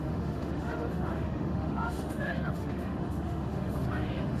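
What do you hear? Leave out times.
Steady engine and airflow noise inside the cabin of a Ryanair Boeing 737 in flight, loud and low.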